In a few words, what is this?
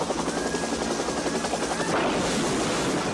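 helicopter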